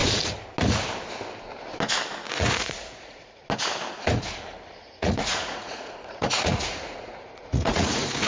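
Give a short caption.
Aerial fireworks bursting in quick succession.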